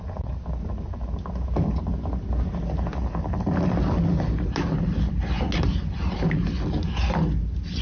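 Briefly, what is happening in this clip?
A spoon stirring soup in a steel saucepan on a wood-burning stove: soft scrapes and small clinks against the pot.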